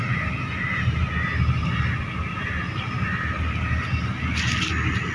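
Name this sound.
bird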